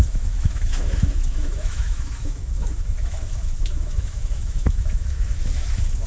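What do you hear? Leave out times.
Water sloshing and splashing as African bull elephants drink hose water from the wet concrete with their trunks, under a steady low rumble of wind on the microphone.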